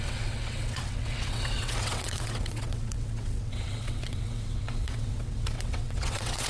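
Deep-tissue forearm massage on an oiled calf: crinkling rubs and scattered small clicks, louder about six and a half seconds in, over a steady low hum.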